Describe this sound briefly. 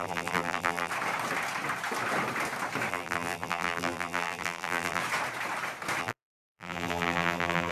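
Hail pelting down on the ground, a dense crackling patter of many hailstones striking at once.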